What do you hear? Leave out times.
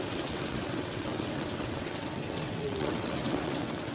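Heavy rain pouring down steadily in a thunderstorm.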